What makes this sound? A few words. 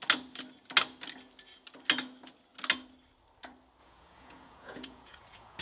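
hand tool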